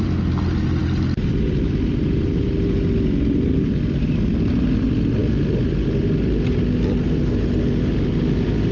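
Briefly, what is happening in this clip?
A group of superbike engines.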